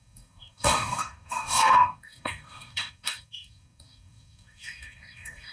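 Spoon, bowl and metal pot being handled while porridge is served: two short scrapes about one and two seconds in, then a few light clicks and clinks.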